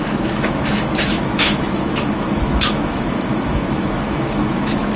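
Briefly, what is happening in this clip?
Close-up eating sounds: wet chewing, sucking and lip smacks on soft braised adobo chicken feet, with many short scattered wet clicks over a steady low hum.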